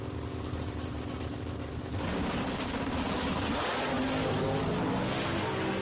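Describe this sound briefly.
Dodge Challenger Drag Pak drag car's V8 running steadily at low revs while staging.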